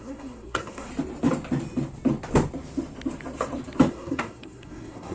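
Wire whisk stirring dry flour and cocoa powder in a plastic mixing bowl. The wires scrape and tap against the bowl in quick, irregular strokes, starting about half a second in.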